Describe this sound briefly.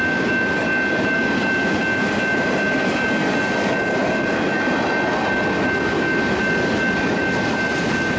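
Freight cars of a BNSF mixed freight train rolling past at speed: a loud, steady rumble with a rhythmic clatter of wheels. A steady high-pitched tone sits over it.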